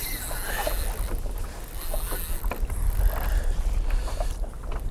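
Wind buffeting the microphone in a strong low rumble, with water slapping and splashing against the hull of a Hobie Lynx kayak.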